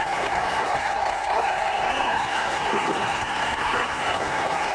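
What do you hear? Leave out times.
Theatre audience applauding and cheering, with voices calling out over the clapping.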